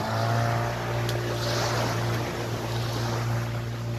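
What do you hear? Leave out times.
A motor engine humming steadily.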